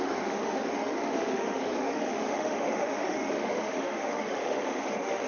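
Seibu 6000 series electric train running through a subway tunnel, heard from inside the car: a steady, loud rumble of wheels on rail, with one sharp click near the end.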